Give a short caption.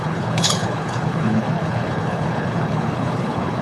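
A steady mechanical hum, like kitchen machinery or an exhaust fan running, with a few sharp clinks of metal or dishes.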